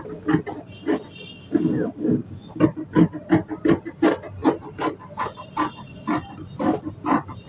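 Dressmaking shears cutting through Ankara cotton print fabric: a run of crisp snips, about two a second, after some rustling as the cloth is handled.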